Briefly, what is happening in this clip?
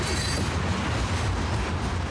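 Freight train of tank cars rolling past close by: a steady rumble of steel wheels on the rails.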